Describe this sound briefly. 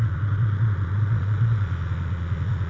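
Fire engine's diesel engine running steadily to drive its fire pump, a low drone.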